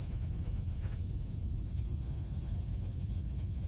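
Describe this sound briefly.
A steady, high-pitched insect chorus shrilling without a break.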